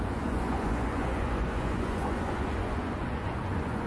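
City road traffic: a steady rumble of passing vehicles with a deep low end.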